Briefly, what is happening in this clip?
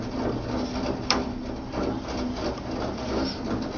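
Poma eight-seat detachable gondola cabin running along its haul rope, heard from inside the cabin: a steady hum with rattling and a few sharp creaks and clicks.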